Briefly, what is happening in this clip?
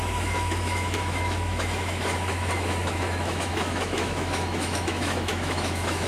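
VIA Rail F40PH diesel locomotive (EMD 16-cylinder two-stroke engine) pulling a passenger train slowly past, with a deep steady rumble.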